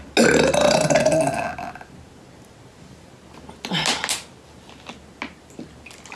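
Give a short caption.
A woman burping.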